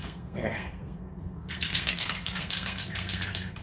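Aerosol can of primer being shaken, its mixing ball rattling in quick clicks that start a little under two seconds in.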